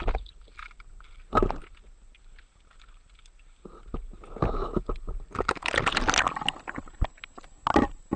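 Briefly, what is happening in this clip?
Handling noise from a handheld camera being moved in and out of shallow seawater: irregular knocks, scrapes and water sloshing.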